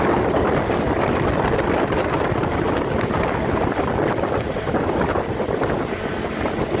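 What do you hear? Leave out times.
Strong gusty wind buffeting a phone microphone, a loud rushing rumble that rises and falls. A faint steady hum comes and goes underneath.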